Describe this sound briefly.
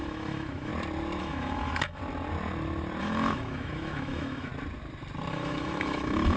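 Dirt bike engine running on a rough trail, its revs rising and falling as the throttle is worked, heard close from the bike itself.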